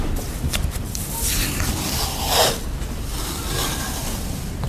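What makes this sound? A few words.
washi tape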